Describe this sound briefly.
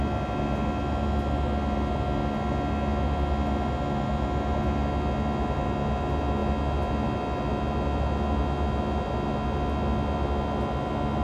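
An Airbus A320's underwing turbofan engine, heard from inside the cabin during the climb after takeoff. It makes a steady, loud drone: a rumble underneath with several steady whining tones above it.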